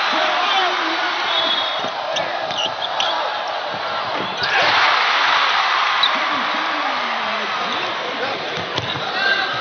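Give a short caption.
Live basketball game sound in a gym: a ball bouncing on the hardwood court and a crowd talking and shouting.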